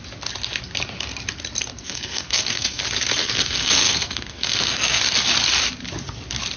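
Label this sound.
plastic bag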